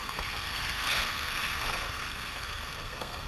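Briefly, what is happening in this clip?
River rapids rushing, a steady hiss of whitewater, with a few brief splashes.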